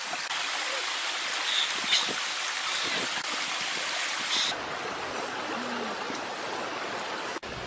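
Steady rushing of running water from a nearby stream, an even hiss with a few faint chirps over it.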